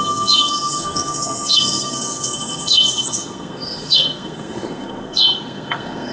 Via O. Caosi, Serra De Conti AN, Italia - Bluebell sounds
You can hear sounds of a medium wall bluebell.
(binaural : DPA into ZOOM H6)